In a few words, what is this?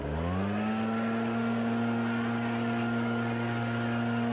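leaf blower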